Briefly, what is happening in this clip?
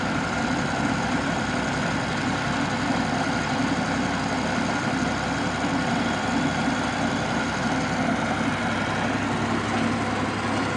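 Tractor diesel engine running steadily under load, driving a chain trencher whose digging chain cuts through the soil and throws it out.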